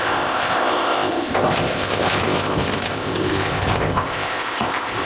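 Jet boat engine running over loud rushing water. The engine's steady hum fades after about a second and a half, leaving the water rush with a few sharp knocks.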